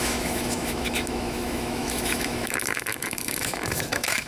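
A steady low hum, then from about three seconds in a quick run of short scrapes and clicks from handling things in the kitchen.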